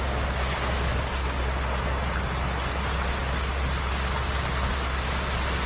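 Motorboat engine running steadily while the boat travels on the river, with rushing water and wind noise.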